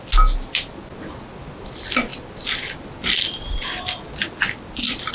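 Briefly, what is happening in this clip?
A metal spoon scooping thick canned liver spread.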